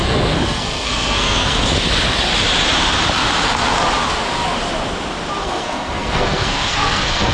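Outdoor ambience with wind rumbling on the microphone over a steady background hiss, and a few faint short tones.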